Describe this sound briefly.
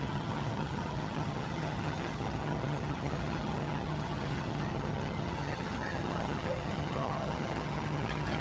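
Vintage farm tractor engines running slowly as the tractors drive past one after another, a steady low engine hum, with people's voices over it.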